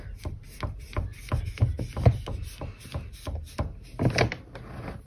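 Wax crayon making short, hard strokes on paper: a quick, irregular series of faint taps and scratches, several a second.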